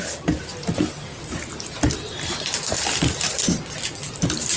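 Fingers mixing rice with curry on a plate, making irregular wet squelches and sticky clicks.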